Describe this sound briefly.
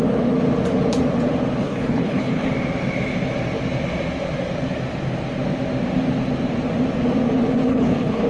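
Tokyo Metro 9000 series subway car running, heard from inside the car: a steady rumble of wheels and traction motors in the tunnel.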